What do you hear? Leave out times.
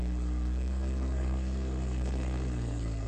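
Polaris RZR side-by-side's engine running loud, its pitch rising and falling repeatedly as the throttle is worked over rough trail.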